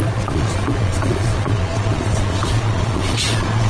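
Light irregular clicks and rubbing from the gear train of a rebuilt South Bend Heavy 10 lathe headstock as its spindle is turned slowly by hand in back gear, greased with Super Lube and running free. A steady low hum sits underneath.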